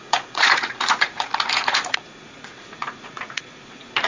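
Ragamuffin cat lapping water from a drinking glass: a quick run of small wet clicks and splashes for the first two seconds, then a few scattered clicks.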